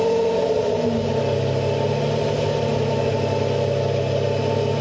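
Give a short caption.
Engine of a heavily modified Fiat 500 custom car being started.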